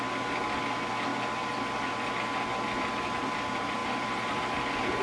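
Metal lathe turning slowly at about 70 RPM while a Drill Hog spiral-fluted stepped drill bit, hand-fed from the tailstock, cuts into the next step to enlarge the bore of a 3/4-inch cord strain-relief connector held in the three-jaw chuck. A steady machine hum with a thin steady high tone.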